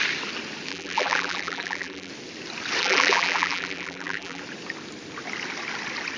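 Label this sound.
rowboat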